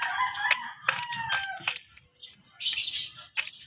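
A chicken pecks pellet feed from a plastic dish in a run of sharp beak-on-plastic clicks, while a rooster crows for about two seconds near the start. There is a short rustle about three seconds in.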